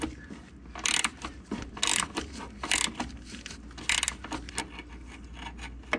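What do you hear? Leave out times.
18 mm ratcheting wrench clicking in quick runs as it is swung back and forth, turning a rusted nut off the upper control arm bolt a little at a time.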